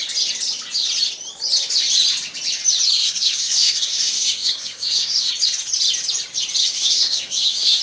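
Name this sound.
sparrow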